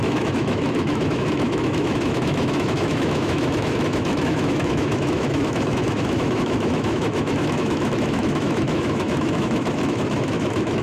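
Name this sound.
drums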